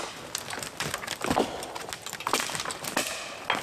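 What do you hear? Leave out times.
Footsteps crunching through dry leaf litter and fallen branches, with twigs snapping underfoot in a quick, irregular series of sharp cracks.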